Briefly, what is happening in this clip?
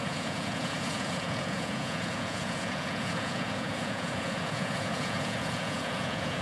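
John Deere S780 combine harvesting wheat and unloading on the go, running alongside a John Deere 9570RX track tractor pulling the grain cart: a steady drone of diesel engines and threshing machinery.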